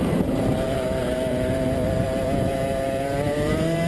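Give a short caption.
Rotax 125cc single-cylinder two-stroke kart engine at racing speed, heard from onboard.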